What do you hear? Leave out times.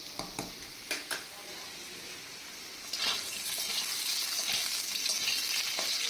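A pot of rice boiling hard on a gas burner, with a steady bubbling hiss.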